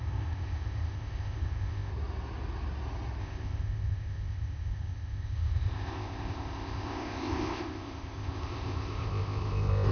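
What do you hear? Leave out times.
Off-road truck engines revving under load in snow.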